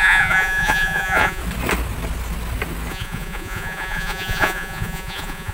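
A rooster crows once, a call of about a second and a half that holds and then falls in pitch. Right after it come two sharp clicks from the plastic headlight cowl being pressed into place on the motorcycle.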